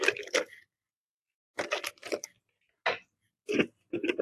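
Light clicks and taps in four short clusters about a second apart: ingredients being handled at a stone mortar and pestle, a seasoning packet emptied into the mortar and a jar picked up.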